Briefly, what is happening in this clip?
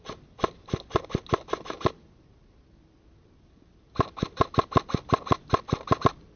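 Airsoft gun firing full-auto.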